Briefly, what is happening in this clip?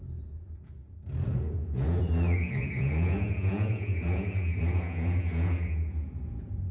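Honda Civic's engine revving hard while its front tyres spin and squeal on a concrete floor, in several runs with short breaks between them.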